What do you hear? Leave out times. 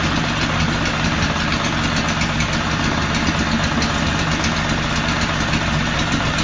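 Honda 5 hp four-stroke outboard motor idling steadily with its lower unit in a barrel of water, running evenly on a freshly cleaned carburetor and re-gapped spark plug.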